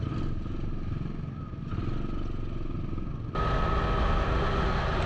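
Ohvale minibike engines running as the bikes roll out of the pit lane. About three and a half seconds in, the sound cuts abruptly to on-board audio of a minibike at speed on track: a louder, steady high engine note with wind rush.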